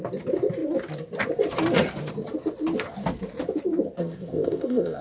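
Several racing pigeons cooing at once, their calls overlapping throughout, with scattered short clicks and knocks among them.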